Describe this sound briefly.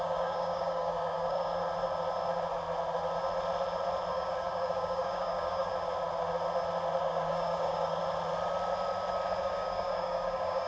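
Multirotor drone's electric motors and propellers whirring steadily, heard up close from the camera on board.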